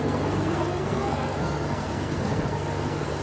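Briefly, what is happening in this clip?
Small farm tractor's diesel engine running steadily as the tractor drives across a field, its note shifting a few times.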